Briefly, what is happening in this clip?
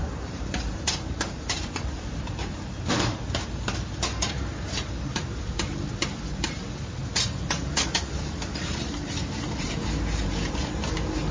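Metal spatula and tongs stirring and scraping chicken karahi in a metal karahi pan, with frequent irregular clinks of metal on metal over a steady sizzle of the bubbling gravy.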